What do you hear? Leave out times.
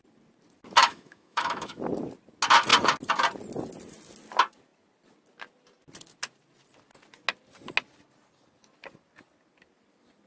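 Iron railroad spikes clinking and rattling against each other in short irregular bursts.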